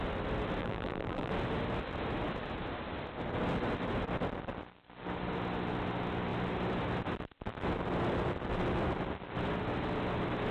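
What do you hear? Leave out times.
Electric motor and propeller of an FPV aircraft, heard through its onboard camera microphone over the analog video link: a steady hum with a whine that drifts slowly up and down in pitch with throttle, under a wash of hiss and wind noise.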